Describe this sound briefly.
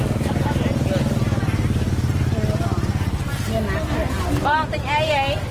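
Market chatter: several people talking over one another, over a steady low engine rumble.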